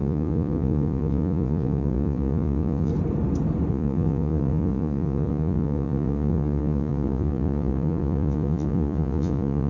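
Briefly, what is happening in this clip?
Steady low roar inside the cabin of an Airbus A320neo in flight, engine and airflow noise heard from a window seat over the wing. A few faint ticks sound now and then.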